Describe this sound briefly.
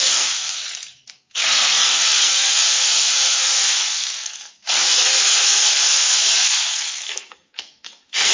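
Cordless electric ratchet spinning out valve-cover bolts.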